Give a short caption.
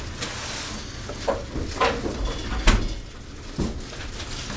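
Scattered knocks and light clatter of things being handled.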